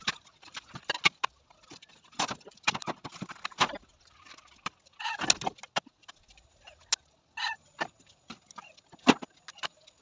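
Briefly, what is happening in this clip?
Chickens clucking now and then, among scattered sharp clicks and knocks.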